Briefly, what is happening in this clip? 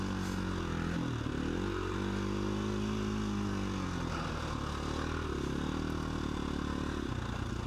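2017 KTM 350 EXC-F dirt bike's single-cylinder four-stroke engine under way on a rocky trail, its pitch rising and falling with the throttle.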